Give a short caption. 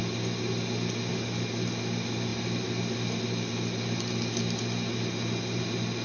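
Steady low mechanical hum made of several held tones.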